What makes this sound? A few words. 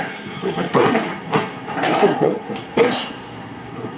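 dishes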